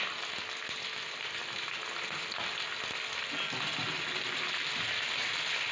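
Green chillies, ginger and curry leaves frying in hot oil for a tempering: a steady sizzle with scattered small pops and crackles.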